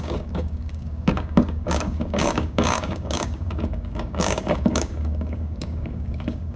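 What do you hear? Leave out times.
Irregular clicks, snaps and rattles of plastic push clips and a car's plastic fender liner being pried and worked loose by hand, mostly in the first two-thirds, over a steady low hum.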